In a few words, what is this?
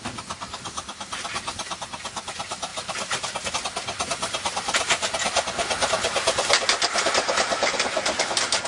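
train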